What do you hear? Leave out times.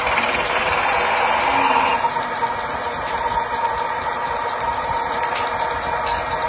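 Metal-spinning lathe running steadily as an aluminium pot blank turns over a wooden former and a hand spinning tool is pressed against the metal, with a continuous machine hum and a steady tone.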